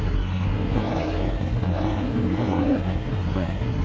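Road traffic: a steady low rumble of vehicles, with one vehicle's engine note rising out of it and holding for about two seconds in the middle before falling away.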